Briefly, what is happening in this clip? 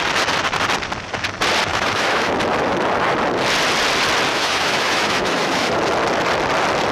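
Wind buffeting the microphone of a camera on a motorcycle moving at road speed.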